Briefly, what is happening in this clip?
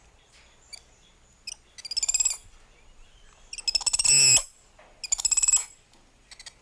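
Spider monkeys calling.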